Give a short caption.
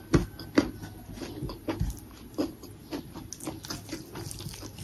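A person chewing and crunching mouthfuls of food.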